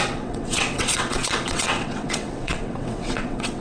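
Tarot deck being shuffled by hand: a quick, irregular run of card-on-card clicks and slaps.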